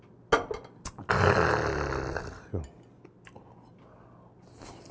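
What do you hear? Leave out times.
A small shot glass clicks down on a wooden table.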